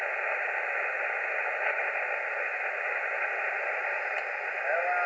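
Hiss from a Yaesu FT-857 HF transceiver on 12.250 MHz upper sideband: a steady rush of band-limited static between transmissions. A distorted sideband voice comes back in near the end.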